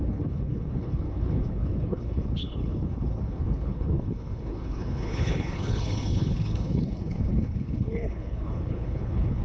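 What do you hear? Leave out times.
Steady wind noise buffeting the microphone while moving along a road, with road and vehicle noise underneath.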